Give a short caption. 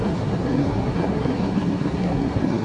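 Microlight trike's engine and pusher propeller running steadily in cruise, under a heavy rush of wind on the wing-mounted camera, with a few faint steady engine tones above the noise.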